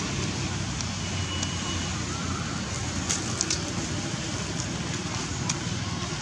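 Steady outdoor background noise with a low rumble, broken by a few short sharp crackles and clicks, a small cluster of them about three seconds in.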